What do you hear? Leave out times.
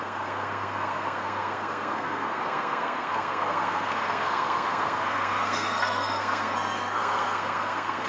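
Steady outdoor traffic noise.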